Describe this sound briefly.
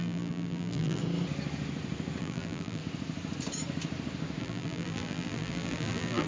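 Steady road-traffic noise with a motor vehicle engine running, mixed with scraping and light clinks as a hand file works the edges of a stack of lead battery plates and the stack is tapped square on a steel block.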